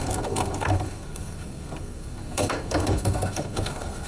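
Scattered sharp clicks and light taps, with a short cluster about two and a half seconds in: fabric and a sewing machine being handled as a pair of patchwork wedges is set in place for stitching.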